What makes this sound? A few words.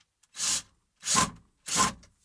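cordless drill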